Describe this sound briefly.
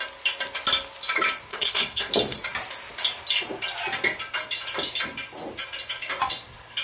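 Shredded-potato pancake frying in oil in a nonstick pan.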